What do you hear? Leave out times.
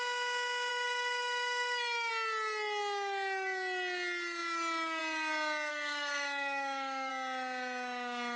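Loud civil-defense siren wailing.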